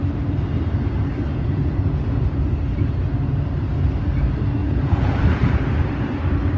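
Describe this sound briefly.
Double-stack intermodal well cars rolling past: a steady low rumble of steel wheels on rail.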